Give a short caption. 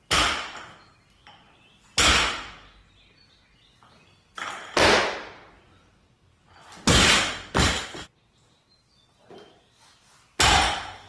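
Barbell loaded with bumper plates repeatedly dropped onto a lifting platform.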